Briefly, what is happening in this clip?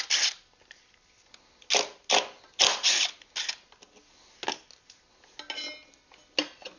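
Hand tools and metal brake parts clicking, scraping and rattling in short bursts while a motorcycle's front disc brake caliper and fork are worked on.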